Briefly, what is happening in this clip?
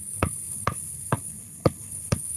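Hammer striking the top of a wooden stake set in the ground.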